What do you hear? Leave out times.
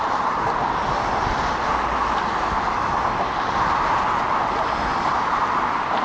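Continuous traffic noise of fast cars and lorries on a dual carriageway, mostly tyre noise, swelling and easing as vehicles pass.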